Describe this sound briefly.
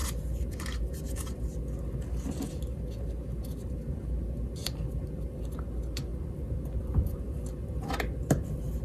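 Cardstock being folded and creased by hand: soft rustles with scattered crisp paper crackles.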